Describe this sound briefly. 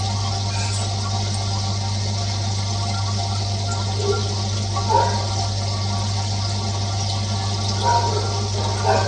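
Submersible aquarium power filter running, its outlet jetting water and air bubbles across the tank surface: a steady low hum under a constant splashing, bubbling hiss. Short louder gurgles break through now and then.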